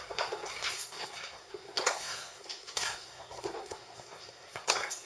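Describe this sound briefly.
A dog nosing and pawing at a plastic treat-puzzle toy, the Nina Ottosson Dog Casino, tugging at one of its half-closed drawers: irregular plastic clicks, knocks and scuffles.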